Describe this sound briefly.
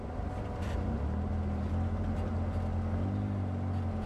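Polaris RZR side-by-side's engine running steadily as it drives a rocky trail.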